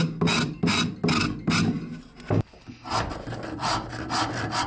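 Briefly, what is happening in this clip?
Hand rasp scraping along a wooden axe handle, shaping it. It starts in separate slow strokes with short gaps.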